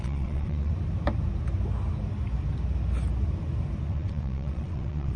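Steady low background rumble, with a sharp click a little over a second in and a brief hiss about three seconds in.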